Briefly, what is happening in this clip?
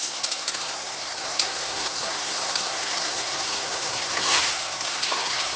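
Curry spice paste frying and sizzling in oil in a non-stick pan, stirred with a wooden spatula that knocks and scrapes against the pan a few times.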